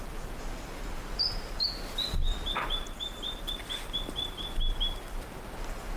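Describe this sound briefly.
A bird calling: two or three high notes stepping down in pitch.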